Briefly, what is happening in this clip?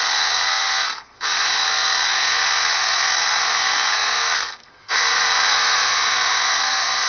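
Cordless battery pressure washer running with a steady motorised whine over the hiss of its water jet on concrete.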